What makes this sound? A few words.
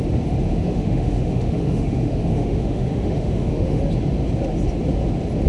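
airliner cabin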